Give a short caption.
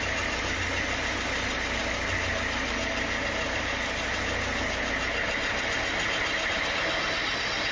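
Sawmill machinery running steadily: an engine's drone with a steady high whine over it.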